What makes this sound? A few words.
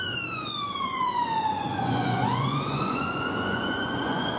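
ambulance siren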